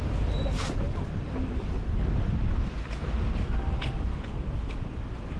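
Outdoor city street ambience while walking: wind rumbling on the microphone over traffic noise, with a few short hisses, the clearest about half a second in.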